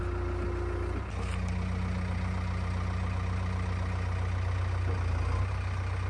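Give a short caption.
JCB 3DX backhoe loader's diesel engine running steadily as the machine works its bucket.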